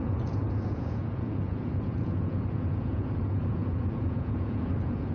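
Steady road noise inside a moving car's cabin: an even low drone of the car running down the road.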